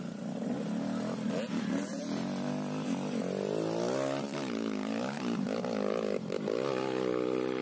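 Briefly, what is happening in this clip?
Two-stroke dirt bike engine revving hard under load on a steep dirt climb, its pitch rising and falling again and again as the throttle is worked.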